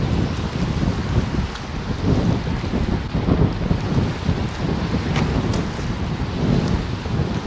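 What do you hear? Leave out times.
Wind gusting hard against the microphone.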